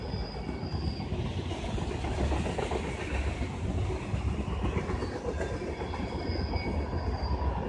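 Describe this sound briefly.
A long freight train of tank cars and boxcars rolling past, a steady rumble with wheel clatter.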